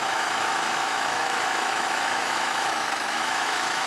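Electric sewing machine running steadily, stitching a seam through fabric.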